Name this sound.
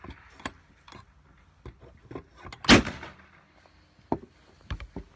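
bang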